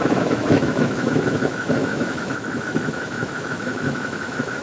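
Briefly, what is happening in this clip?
Thunderstorm with steady rain.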